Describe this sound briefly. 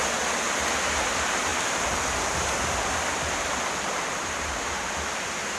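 Fast-flowing forest stream rushing steadily, running high after rain.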